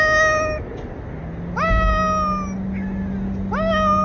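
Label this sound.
cat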